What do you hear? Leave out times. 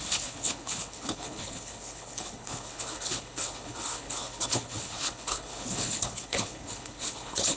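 Hands working on craft pieces at a table: light scratching and rubbing with many small scattered clicks and taps.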